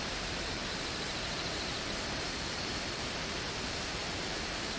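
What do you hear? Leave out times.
Steady outdoor ambience: an even, unchanging hiss with a thin, high steady tone above it.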